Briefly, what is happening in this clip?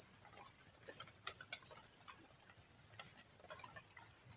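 A loud, high-pitched insect chorus trilling steadily in tropical rainforest.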